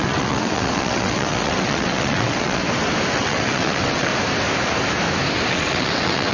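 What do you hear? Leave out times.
Steady rush of floodwater pouring over a dam's spillway and churning downstream.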